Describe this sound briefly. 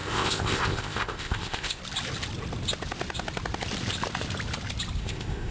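Water splashing and trickling.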